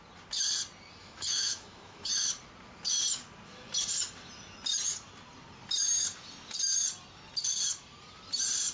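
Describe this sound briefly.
Rainbow lorikeets calling.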